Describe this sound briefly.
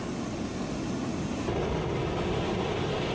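Sea surf breaking and washing up a sandy beach close by: a steady rushing of waves.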